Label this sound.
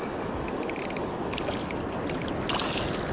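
fish splashing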